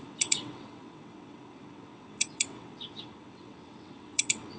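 Computer mouse button clicks while selecting a link on screen: three pairs of sharp clicks about two seconds apart, with a few faint ticks in between.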